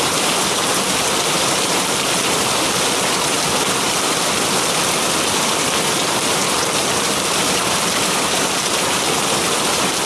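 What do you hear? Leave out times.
Steady rain: an even hiss that does not change.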